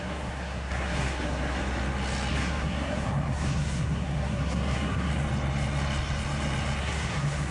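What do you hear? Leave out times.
Cat D5K2 XL crawler dozer's diesel engine running steadily under load as the dozer pushes dirt.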